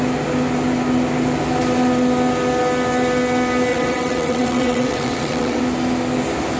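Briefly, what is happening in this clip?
Heian CNC router spindles running with a steady whine over a constant rushing noise while routing the curved seat tops of wooden stool blanks.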